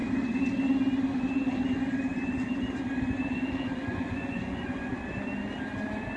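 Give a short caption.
ER9Tm electric multiple unit pulling away from the platform.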